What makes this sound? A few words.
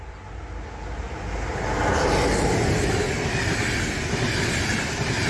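train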